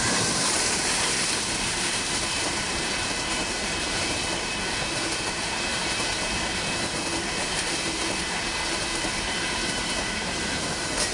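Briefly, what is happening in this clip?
Loaded grain train's covered hopper cars rolling past at close range: a steady loud rumble of steel wheels on the rails.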